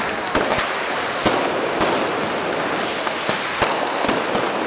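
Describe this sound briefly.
Firecracker strings crackling densely, with sharp louder bangs among them.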